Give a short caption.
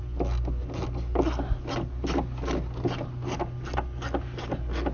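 Penetrating oil sprayed from an aerosol can in a few short hisses.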